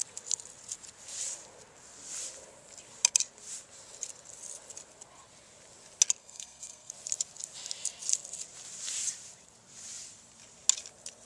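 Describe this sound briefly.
Scattered sharp clicks and crinkly rustling from hands unwrapping a roll of Mentos and loading the candies into a clear plastic geyser tube on a soda bottle.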